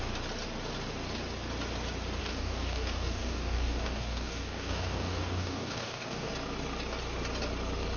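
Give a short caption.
Steady din of cutlery-factory machinery running, a continuous mechanical rumble and hiss.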